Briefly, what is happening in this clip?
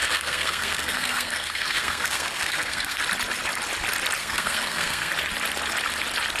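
Siphon water gushing steadily out of the open end of a blue PVC pipe and splashing onto wet ground, a continuous rushing pour from a siphon running at full flow.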